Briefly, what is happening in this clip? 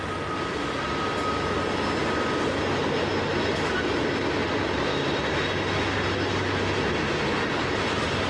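Loaded coal train of steel hopper cars rolling steadily through a curve, with continuous rail noise and thin, high wheel squeal.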